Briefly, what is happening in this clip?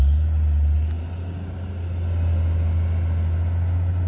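Heavily loaded diesel cargo truck labouring up a steep grade, its low engine drone loud and steady.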